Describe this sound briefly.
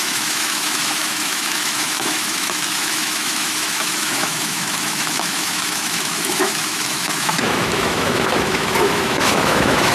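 Steady hiss of rain falling, with scattered sharp ticks of single drops.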